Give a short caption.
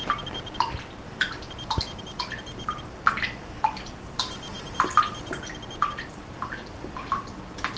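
Water dripping from a bathroom faucet into the sink basin.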